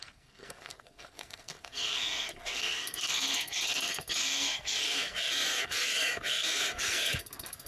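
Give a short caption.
Hand air pump inflating a rubber boat.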